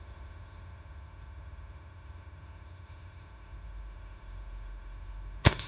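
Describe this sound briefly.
A single shot from a Weihrauch HW97K .22 spring-piston air rifle.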